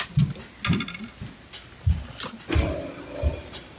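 Scattered sharp clicks and dull knocks of fingers working cable connectors loose from a MacBook Pro's logic board, with a brief rustle of handling in the middle.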